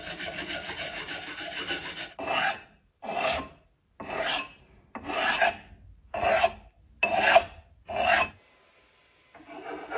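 Unglazed edge of a glazed ceramic stove tile being rubbed by hand against a flat abrasive piece to smooth and true it: a continuous scraping at first, then seven separate strokes about one a second that stop shortly before the end.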